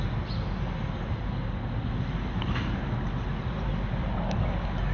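Steady low outdoor background rumble, with a few faint ticks and rustles from two kittens wrestling in wood mulch.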